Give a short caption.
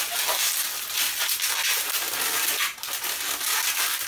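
Inflated latex modelling balloons squeaking and rubbing under the hands as they are twisted and tied together, in an irregular run of short, sharp squeaks.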